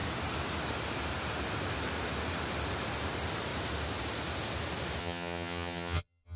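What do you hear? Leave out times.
Water rushing steadily over a concrete weir, loud white water.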